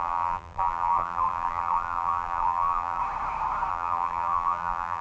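Cobra 148 GTL CB radio's speaker putting out a received signal: a tinny, hiss-filled band with warbling, sliding tones, cutting out for a moment near the start.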